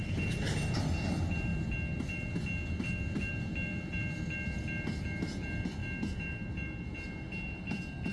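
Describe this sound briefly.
Empty coal hopper wagons rolling past with sharp wheel clicks over the rail joints, while the level crossing warning bell rings in steady pulses.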